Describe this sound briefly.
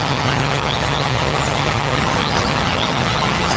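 Narrow-gauge steam train running slowly along the line, a steady rumble, with small birds chirping throughout.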